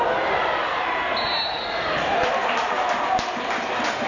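Pitch-side sound of a football match: shouts from players and spectators over crowd noise, with the knock of a football being kicked.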